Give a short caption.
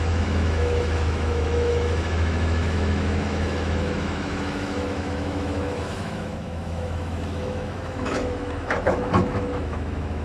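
Kobelco hydraulic excavator's diesel engine running steadily as the machine digs and swings. Several sharp metal clanks come from the bucket and arm.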